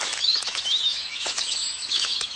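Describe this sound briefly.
Several small songbirds chirping and singing in a busy, unbroken chorus of short high notes.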